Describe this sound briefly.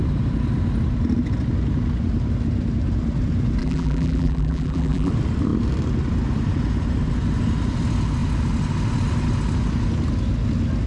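Motorcycle engines running steadily: a loud, continuous low rumble.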